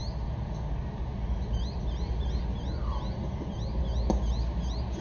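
Birds chirping in a quick, steady run of short chirps with thin high whistles, over a low steady rumble. About four seconds in comes a single sharp knock: a cricket bat striking the ball.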